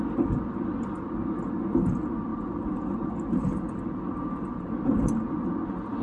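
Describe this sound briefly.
Steady road and tyre noise heard from inside a car's cabin while driving at highway speed, with a faint steady high hum. A few short sharp knocks come at irregular intervals.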